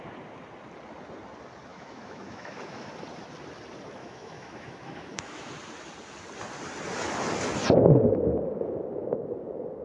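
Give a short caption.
Sea waves washing over shoreline rocks.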